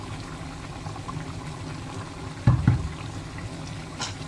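A pot of chicken and pineapple stew bubbling steadily in its sauce. There is a dull knock a little past halfway, the loudest sound, and a short clink near the end.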